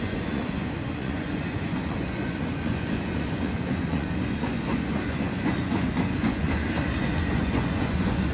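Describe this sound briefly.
Intermodal freight train's cars rolling past at track speed.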